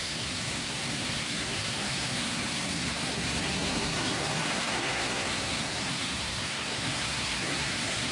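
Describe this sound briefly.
Heavy rain falling steadily on a city street, with vehicles driving past on the wet road.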